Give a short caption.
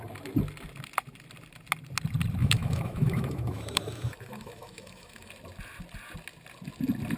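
Underwater sound through a camera housing.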